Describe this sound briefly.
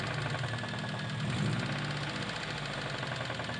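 Subaru EJ20G turbocharged flat-four engine idling.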